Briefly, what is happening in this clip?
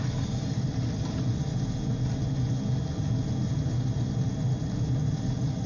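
Atmos wood-gasification boiler running: a steady low rumble of its fan and draft.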